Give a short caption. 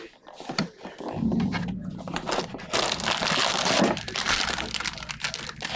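Plastic shrink wrap crinkling and tearing as it is stripped off a Panini Prizm baseball card box.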